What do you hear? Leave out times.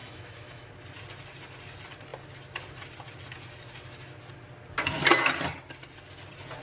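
Dishes clinking and clattering in a stainless steel sink while being washed and set in a wire drying rack.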